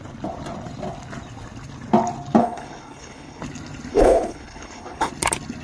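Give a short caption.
Block-laying work: scattered knocks as concrete blocks and a metal straightedge are set and tapped into place.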